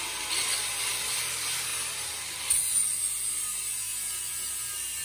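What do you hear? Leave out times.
Angle grinder spinning up and grinding a metal plate clamped in a vise, shaving material off so the part clears.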